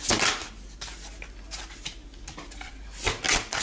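Tarot deck being shuffled by hand, a brief flutter of card clicks about half a second in and another just before the end.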